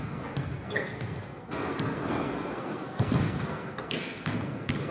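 Basketball bouncing and thudding on a gym floor, with a few sharp knocks, the loudest about three seconds in.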